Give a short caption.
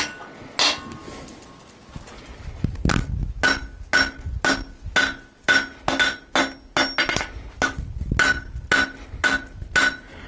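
A blacksmith's hand hammer striking hot steel on an anvil while forging and bending a vise jaw. It starts with a few scattered light taps.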